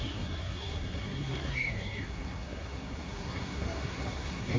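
Wind rumbling on the microphone over road traffic noise, heard from a moving vehicle. A thin high whine sounds for the first two seconds, and a brief high chirp comes about two seconds in.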